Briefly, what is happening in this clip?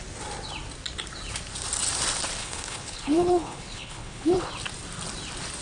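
Dry grass rustling and crackling as hands search through a grass tuft, with small birds chirping repeatedly in the background.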